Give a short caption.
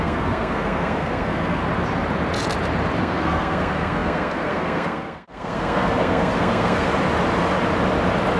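Steady city traffic noise.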